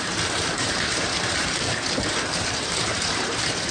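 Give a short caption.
Many marbles rolling along the metal rails and through the plastic tiles of a Gravitrax marble run at once: a steady, dense rattle of rolling with many small clicks.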